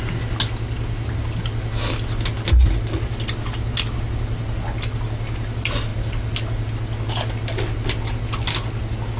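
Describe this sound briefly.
Close-miked eating sounds: chewing and slurping of black-bean noodles.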